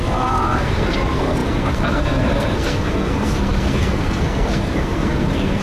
Marktplatz, Halle (Saale), Deutschland - walking
walking around on Marktplatz, Halle, Sunday evening in October. Trams and people.
(Sony PCM D50, Primo EM172)